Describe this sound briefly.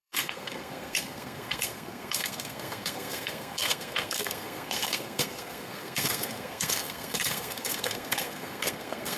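Steady rushing of running water.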